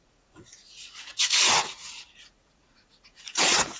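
A magazine page torn along the edge of a metal ruler, in two short rips about two seconds apart.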